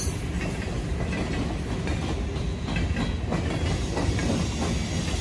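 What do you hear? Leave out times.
Norfolk Southern freight train's boxcars rolling past: a steady rumble of steel wheels on rail.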